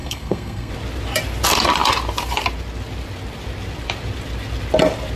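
Frozen gyoza dumplings being set one by one into a square frying pan, making scattered light clicks and taps. There is a louder stretch of handling about two seconds in, and the loudest knock comes about five seconds in.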